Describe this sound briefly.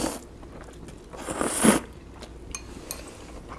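Ramen noodles being slurped in two pulls.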